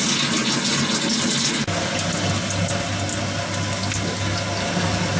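Sparge water pumped through a hose, splashing onto a spoon over the grain bed in a mash tun, with a steady low hum from the brewing pump underneath. The sound changes suddenly about two seconds in, where the hum becomes plainer.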